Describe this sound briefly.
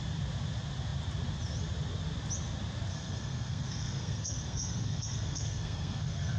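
A string of short, high chirps.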